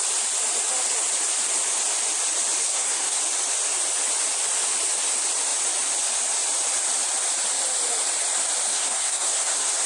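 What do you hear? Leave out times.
Steady, even outdoor ambient hiss, strongest high up, with faint brief sounds beneath it.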